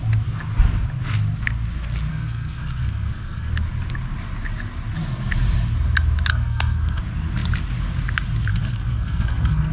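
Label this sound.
brake caliper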